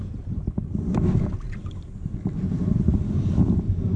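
Wind buffeting the microphone in uneven gusts, with a few light clicks and taps from hands handling a spinning reel and rod.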